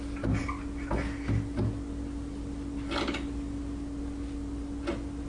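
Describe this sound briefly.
A baby's hands slapping and patting on the lid of a flat cardboard box.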